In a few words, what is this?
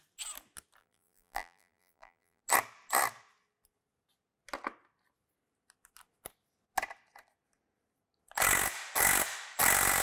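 power tool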